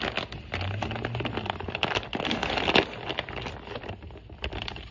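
Plastic packaging crinkling and rustling as it is handled by hand, with many irregular sharp crackles and a short lull near the end.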